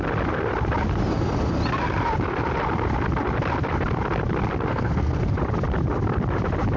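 Steady wind buffeting the microphone of a camera on a moving scooter, with the scooter's engine running under it.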